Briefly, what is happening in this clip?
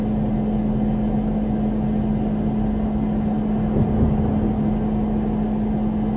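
Steady hum and hiss of a parked patrol car idling, heard from inside the car.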